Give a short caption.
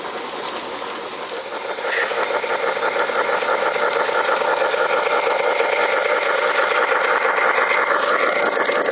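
Large-scale garden-railway model train running past on its track.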